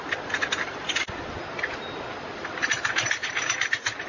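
Brass sev press (sancha) being assembled by hand: a few light metal clicks as the oiled die plate is handled, then from about three seconds in a rapid run of clicks and scrapes as the threaded brass cap is screwed onto the cylinder.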